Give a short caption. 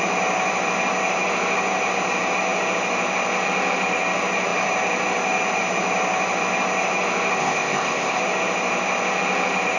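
Electric drive motors and gear reducers of a large welding positioner running steadily as the table tilts.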